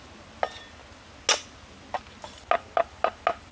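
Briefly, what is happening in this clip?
Cleaver knocking on a wooden chopping board.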